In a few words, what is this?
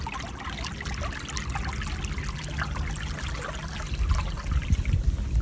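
flowing water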